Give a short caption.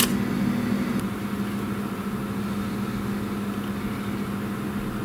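Small clicks and taps of metal tweezers and fingers working masking tape and paper masks off a plastic scale-model airplane.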